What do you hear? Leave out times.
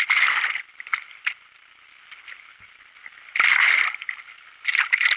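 Fast Isar river water sloshing and gurgling against a camera held at the water surface.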